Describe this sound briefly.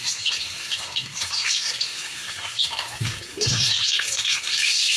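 Pieces of steamed gram-flour badi deep-frying in hot oil in a kadhai.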